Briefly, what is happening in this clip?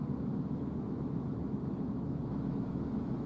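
A GWR Class 165 diesel multiple unit running along the line, heard from inside the passenger saloon.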